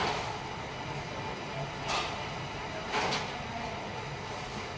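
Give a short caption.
Factory floor noise.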